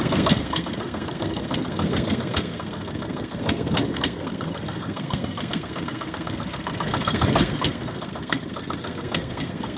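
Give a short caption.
Fishing boat's engine running steadily with a fast knocking beat.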